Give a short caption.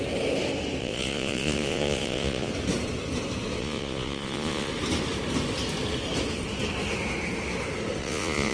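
Freight train of open high-sided wagons rolling past close by, the wheels clattering steadily over the rail joints with a high squeal running over the top.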